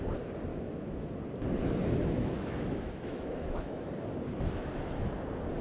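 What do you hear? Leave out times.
Small waves breaking and washing up a sandy beach in the shallows, with wind buffeting the microphone.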